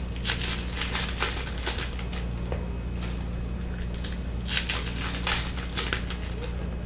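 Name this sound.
card pack wrapper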